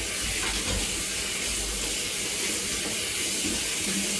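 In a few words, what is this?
water tap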